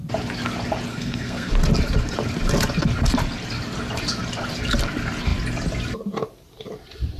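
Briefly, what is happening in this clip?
Giant African bullfrogs feeding in plastic tubs.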